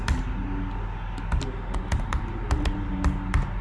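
Typing on a computer keyboard: a handful of scattered, irregular keystrokes.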